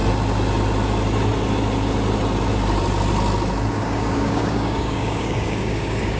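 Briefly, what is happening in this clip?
Diesel engines of a JCB 3DX backhoe loader and a Massey Ferguson tractor running steadily.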